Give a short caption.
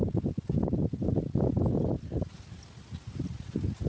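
Wind buffeting the microphone in gusts.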